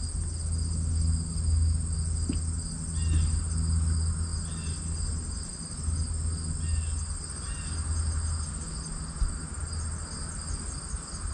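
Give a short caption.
Steady high insect trilling over a low rumble.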